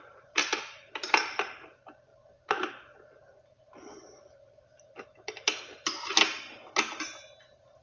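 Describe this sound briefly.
Irregular metallic clicks and scrapes of a front-wheel axle nut being threaded on and snugged down against the fork of a fat-tire e-bike, about a dozen short sounds spaced unevenly.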